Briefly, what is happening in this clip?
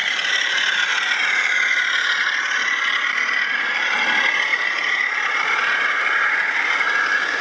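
00 gauge model diesel locomotive with a DCC sound decoder.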